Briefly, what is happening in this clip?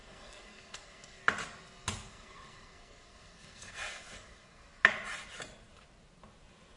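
Kitchen knife slicing squid into rings on a wooden cutting board: faint slicing strokes.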